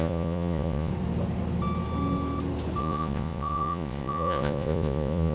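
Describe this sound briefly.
Hydraulic excavator's diesel engine running steadily under load as the bucket swings and tips soil into a dump truck bed, with a few knocks from the bucket and load.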